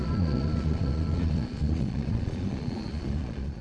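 Flåm Railway train climbing a curve: a rumble of wheels on the track with a steady high wheel squeal, both fading away near the end.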